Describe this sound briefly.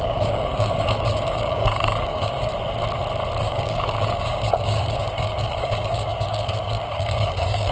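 Steady rush of wind and tyre noise picked up by a handlebar-mounted camera on a moving bicycle.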